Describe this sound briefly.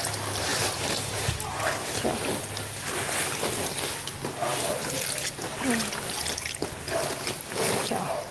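Wet laundry being swirled and turned by hand in a plastic washtub of soapy water: irregular sloshing and splashing, the clothes being agitated to work up a lather.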